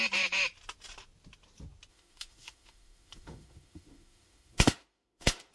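A quick run of duck quacks at the start, then shotgun shots fired at teal near the end: one shot, then two more close together about half a second later.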